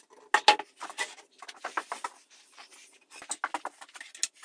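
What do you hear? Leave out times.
Furniture being assembled at a workbench: several short bursts of a cordless driver running screws in, among knocks and clatter of boards and tools.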